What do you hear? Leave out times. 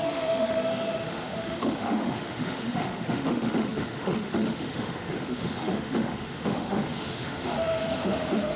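Keihan 3000-series electric train pulling into a station: its traction-motor whine falls steadily in pitch as it slows.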